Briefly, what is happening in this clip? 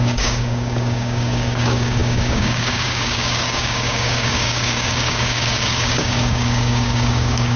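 Venison backstrap medallions sizzling in a frying pan with onions and pheasant's back mushrooms, stirred with a wooden spoon.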